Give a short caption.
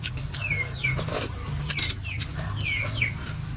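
Eating sounds from a metal spoon in rice porridge: sharp clinks of the spoon against a metal tray and mouth sounds as spoonfuls are taken. Birds chirp short falling calls again and again, over a steady low hum.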